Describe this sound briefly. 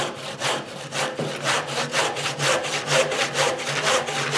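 Cheap handsaw cutting across a 4x2 timber clamped to the bench, in quick, even strokes.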